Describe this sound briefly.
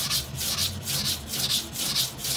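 Steel knife blade stroked back and forth on a wet Japanese water stone.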